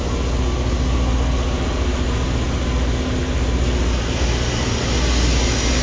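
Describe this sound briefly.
Loram rail-grinder train passing close by.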